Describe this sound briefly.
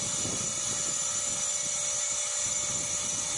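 Harbor Freight electric tile saw running with a steady high-pitched whine, its blade cutting rock.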